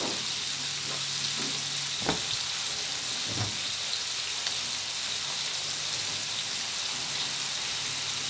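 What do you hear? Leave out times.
Chicken wings deep-frying in hot oil in a wok.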